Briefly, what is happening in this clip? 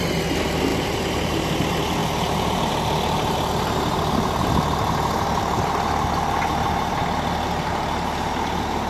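Diesel light-rail railcars with MAN engines running as the coupled train rolls slowly past, one unit towing the other.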